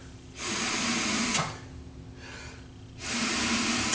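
Two rescue breaths blown through a CPR face mask into a training manikin: each a rush of breath about a second long, the first starting just over half a second in and the second about three seconds in.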